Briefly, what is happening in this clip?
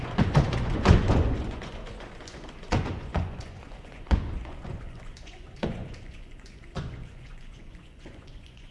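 A choir making a rainstorm with body percussion.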